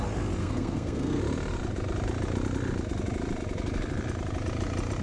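Two-stroke dirt bike engine running at low speed, its revs rising and falling as the throttle is worked, heard close up from on the bike.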